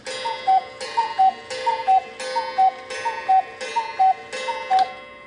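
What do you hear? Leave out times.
A German mechanical cuckoo clock strikes the hour.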